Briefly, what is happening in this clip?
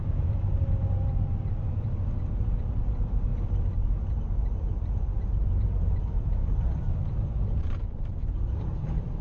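Semi truck cab interior at highway speed: a steady low drone of the engine and road noise.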